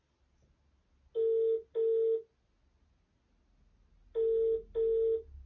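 Telephone ringback tone from a phone's speaker while an outgoing call waits to be answered: two double rings, each a pair of short buzzy tones, about three seconds apart.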